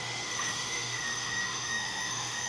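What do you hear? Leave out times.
Battery-powered toy upright vacuum whirring steadily, a small motor with a thin, slightly wavering high whine, with a few faint clicks as it is pushed across the rug.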